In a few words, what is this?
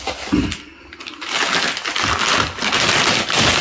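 newspaper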